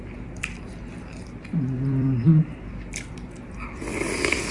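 A person biting into boiled corn on the cob, with crisp crunching about four seconds in. Before it comes a short hummed "mmm" about two seconds in, and a few soft mouth clicks.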